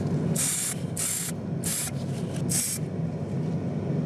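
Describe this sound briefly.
Small gravity-feed spray gun spraying paint.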